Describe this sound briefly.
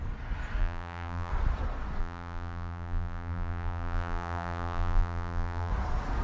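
Motor traffic passing on a highway bridge: a steady low rumble.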